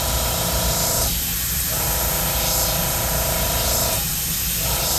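Dual-action gravity-feed airbrush spraying with the air left constantly on, a steady hiss while dagger strokes are laid down. A humming tone runs under the hiss and breaks off twice for about half a second.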